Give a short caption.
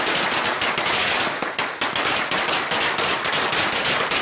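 Firecrackers bursting on the ground in a rapid, almost unbroken run of loud bangs.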